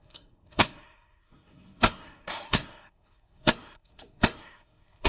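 Gunshots on a shooting range: six sharp cracks, spaced irregularly a second or less apart.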